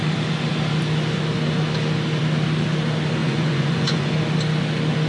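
Steady low machine hum with a constant low tone, and two faint ticks about four seconds in.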